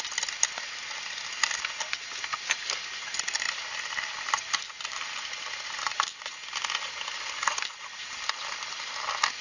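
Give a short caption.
Small screwdriver backing screws out of a car head unit's aluminum cover: faint, irregular clicks and scrapes of metal on metal, with now and then the tick of a loose screw set down on the desk.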